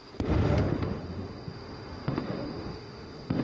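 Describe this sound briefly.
Aerial firework shells bursting at a distance.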